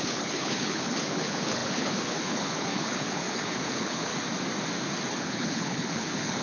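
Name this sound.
ocean waves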